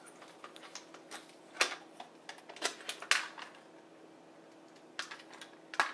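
Scattered clicks and knocks of red plastic Notifier NBG-12LX fire alarm pull station housings being handled, with a few sharp taps in the middle and a quick run of clicks near the end.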